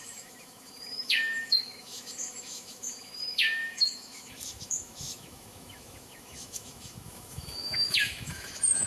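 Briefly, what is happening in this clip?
Common blackbird nestlings begging.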